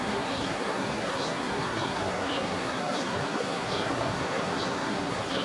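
A small bird chirping repeatedly, short high notes every half second to a second, over a steady hiss of background noise.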